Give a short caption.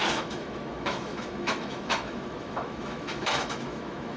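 Irregular sharp clicks and knocks, about nine in all, two of them much louder than the rest, over a steady background hiss.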